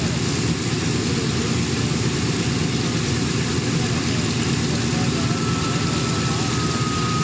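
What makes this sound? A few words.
aircraft engine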